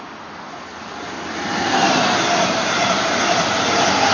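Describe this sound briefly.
A passenger train passing close by on the track.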